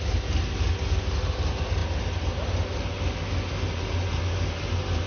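Pickup truck engine idling, a steady low rumble.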